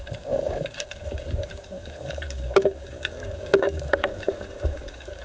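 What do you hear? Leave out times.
Underwater sound picked up by a diver's camera: a low rumble with a faint steady hum and scattered sharp clicks.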